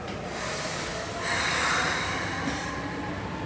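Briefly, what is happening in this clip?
Keikyu 1000 series train's Mitsubishi IGBT-VVVF inverter and traction motors, heard from inside the car, whining in several tones that rise steadily in pitch as the train pulls away and accelerates, over wheel and rail running noise.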